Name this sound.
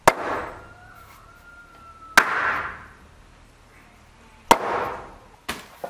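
wooden mallet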